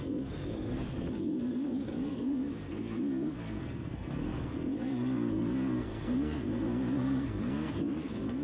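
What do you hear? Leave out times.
Enduro motorcycle engine under load, its pitch rising and falling continuously with throttle and gear changes as the bike is ridden along a trail.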